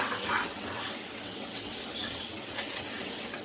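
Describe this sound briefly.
Table knife cutting a kaippathiri flatbread on a plastic plate: a few short scrapes and clicks of the blade against the plate, over a steady background hiss.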